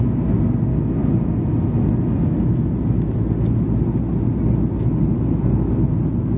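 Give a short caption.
Steady cabin roar of a Boeing 737-800 in flight on approach with its flaps extended: its CFM56 engines and the rushing airflow heard through the fuselage, a deep, even rumble.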